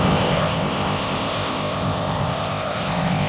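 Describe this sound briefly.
Engine of a hot-rod-bodied pulling vehicle running hard at high revs under load as it drags a tractor-pull sled.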